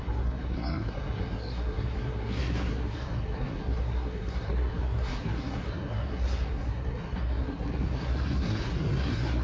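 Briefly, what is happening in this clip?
Interior ride noise of an NJ Transit Comet commuter coach in motion: a steady low rumble of the wheels on the rails, with frequent clacks as the wheels pass over rail joints and switches.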